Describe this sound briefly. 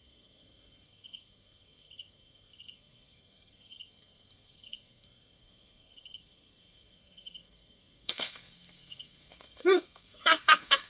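A steady chirping chorus of crickets and other night insects, with short fast trills now and then.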